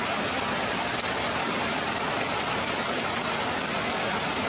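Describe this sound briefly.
Heavy rain falling steadily on forest leaves, an even, unbroken hiss.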